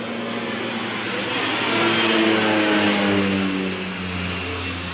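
A motor vehicle passing on the road. Its engine note swells, slides slowly down in pitch, and fades again.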